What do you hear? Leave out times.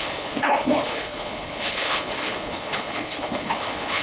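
A dog chewing and shaking rubber toys, with scattered clattering knocks.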